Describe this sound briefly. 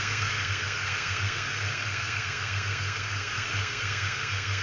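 Van's RV-9A's piston engine and propeller running through a landing, heard from outside on the wing: a steady engine drone under a rush of wind.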